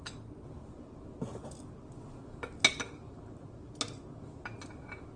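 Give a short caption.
Metal kitchen tongs tapping and clinking against a ceramic plate as pieces of crisp-skinned fried pork belly are set down on it: irregular sharp clinks.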